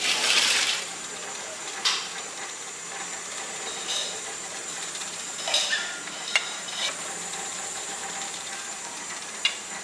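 Metal serving tongs clicking and tapping against a plate and steel tray as small desserts are picked up and set down, a few sharp clicks spread out, over a steady hiss of room noise. A short rush of noise opens the sound.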